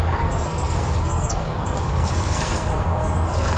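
Short, high bird chirps repeating every fraction of a second over a steady low rumble.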